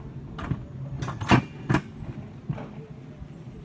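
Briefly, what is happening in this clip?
Mountain coaster sled running down its steel rails, rattling with irregular sharp clacks and knocks.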